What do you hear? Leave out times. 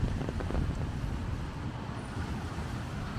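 Steady rain on a wet city street, with wind rumbling on the microphone and traffic noise from the wet road.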